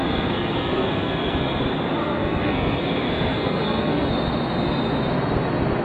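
KRL electric commuter train running at the station, a steady rumble heard from inside the underpass, with a faint high wheel squeal in the middle.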